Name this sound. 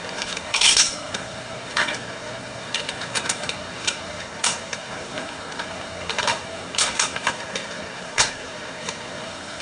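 clatter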